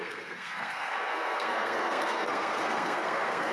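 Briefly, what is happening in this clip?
Distant jet roar of an Embraer regional jet's turbofan engines on approach.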